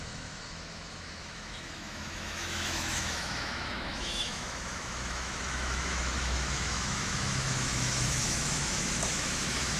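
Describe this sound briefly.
Street traffic: a continuous mix of engine and tyre noise, with vehicles passing so that it swells and fades several times.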